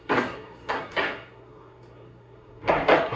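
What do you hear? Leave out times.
Handling noises from plastic tubing and wire being moved and rubbed, in four short rustling bursts.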